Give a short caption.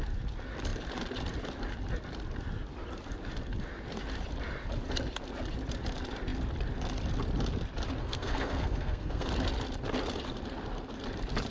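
Mondraker Foxy enduro mountain bike descending a trail, heard from a GoPro on the bike or rider: wind buffeting the microphone, tyre noise and frequent rattles and knocks from the bike.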